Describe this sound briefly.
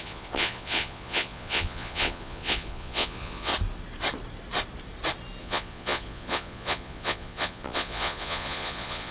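A "camera flash" strobe firework burning on the ground: a short hiss.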